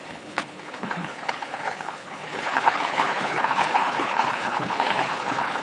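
Steady rain falling on floodwater and a wet road, getting louder about two and a half seconds in.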